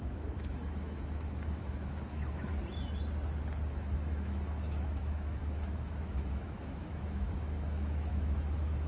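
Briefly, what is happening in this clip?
A steady low hum under a general outdoor noise bed.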